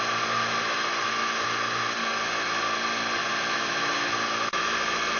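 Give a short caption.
Syil X3 CNC mill pocket-milling hexagon holes in an aluminium bar with a 3 mm carbide end mill under flood coolant: a steady spindle whine with the noise of the cut.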